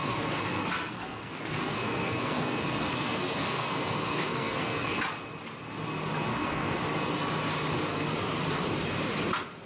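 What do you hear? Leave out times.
Toilet-roll and kitchen-towel bundling and packaging line running.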